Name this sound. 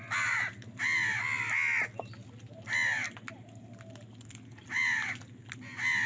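crow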